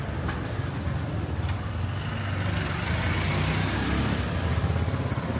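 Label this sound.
motorcycle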